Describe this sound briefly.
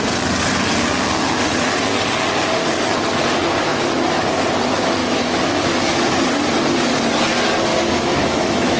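Several RaceSaver sprint cars' 305 V8 engines running together on a dirt track, a steady blended drone whose pitches waver up and down as the cars circle.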